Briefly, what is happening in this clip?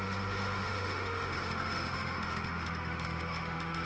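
Motorcycle engine running steadily under way, heard from the bike itself, its pitch rising and falling gently a few times as the throttle is eased on and off, over a constant rush of wind and road noise.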